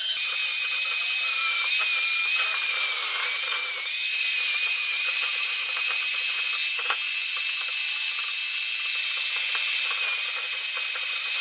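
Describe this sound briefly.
Black & Decker electric drill spinning a wire brush against rusty steel pliers, wire-brushing off the rust: a steady high-pitched whine with a scratchy hiss.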